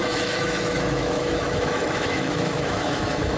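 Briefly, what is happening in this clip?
Trauma helicopter climbing away and flying off.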